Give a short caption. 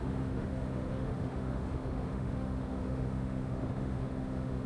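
Honda CB125R's single-cylinder engine through its stock exhaust, holding steady revs at a cruise of about 90 km/h, with wind rushing over the chest-mounted camera's built-in microphone.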